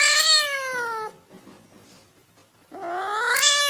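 A cat meowing: two long, drawn-out meows, each rising and then falling in pitch, the first ending about a second in and the second starting about three seconds in.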